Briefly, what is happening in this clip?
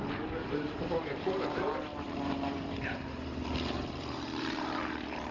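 Two Van's RV-7 light aircraft flying formation aerobatics, their piston engines and propellers droning continuously, the pitch slowly rising and falling as they loop, climb and dive.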